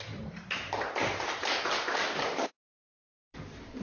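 A small audience applauding, with many quick overlapping claps, cut off abruptly about two and a half seconds in. Then a moment of dead silence and faint room sound.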